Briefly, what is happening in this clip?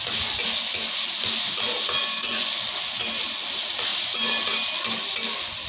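Onion and chilli-ginger-garlic paste sizzling in hot oil in a pan while a spatula stirs them, with frequent light clicks and scrapes of the spatula against the pan.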